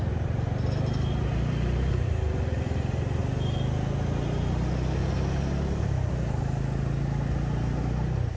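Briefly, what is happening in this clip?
Busy road traffic heard from a motorcycle.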